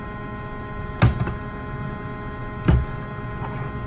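Two sharp clicks about a second and a half apart, over a steady electrical hum.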